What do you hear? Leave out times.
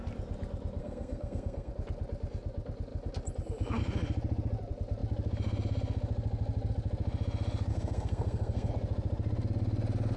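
Royal Enfield Meteor 350's single-cylinder engine idling with an even, regular thump.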